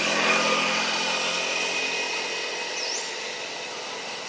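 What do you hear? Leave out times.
A motor vehicle passing by.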